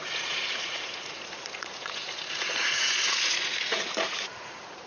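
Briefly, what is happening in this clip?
A few metal knocks from a small camp wood stove's door.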